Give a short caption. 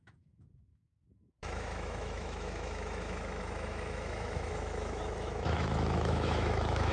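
Vehicle-mounted heavy machine gun firing two short bursts.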